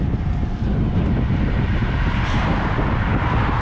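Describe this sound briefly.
Wind rumbling on the microphone of a camera riding along on a bicycle.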